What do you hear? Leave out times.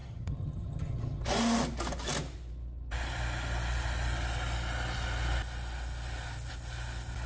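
A low steady hum.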